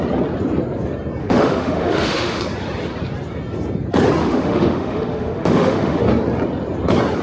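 Fireworks going off across a city: four sharp bangs, spaced roughly a second and a half apart, over a continuous rumble and crackle of many other bursts.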